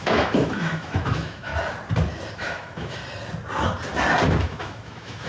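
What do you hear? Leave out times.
Irregular dull thumps of feet and knees landing on exercise mats over a wooden floor as two people repeatedly drop to a kneel and jump back up.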